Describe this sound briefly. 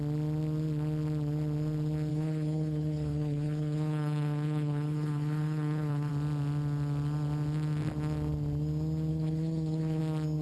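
Quadcopter's electric motors and propellers humming steadily, heard from a camera on the craft itself.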